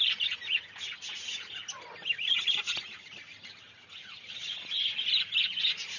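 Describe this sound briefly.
Caged birds chirping in high repeated calls.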